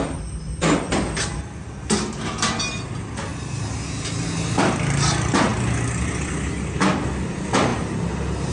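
Stainless-steel sheet-metal stove parts knocking and clanking as they are handled and set down: about nine sharp knocks, spaced irregularly, over a steady low hum.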